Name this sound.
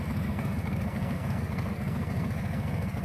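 motorcycle exhaust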